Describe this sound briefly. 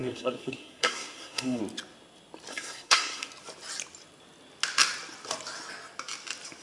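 Large knife chopping grilled meat on a wooden cutting board: irregular sharp knocks of the blade against the board.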